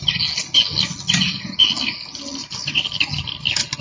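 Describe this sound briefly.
A litter of puppies eating: a quick string of small chewing, licking and scraping clicks, with short high chirps scattered through.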